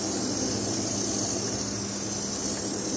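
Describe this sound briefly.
High-pitched whine of a tiny 1:76-scale Turbo Racing RC car's electric drive motor. First comes a handful of short throttle bursts.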